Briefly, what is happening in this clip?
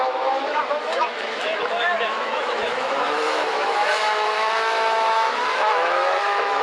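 Racing engines of rallycross buggies revving hard through a corner, the pitch climbing, breaking off and climbing again a few times.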